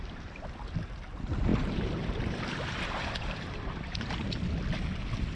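Shallow seawater washing and swirling among shoreline rocks and pebbles, surging more strongly about two seconds in. Wind buffets the microphone with a low rumble.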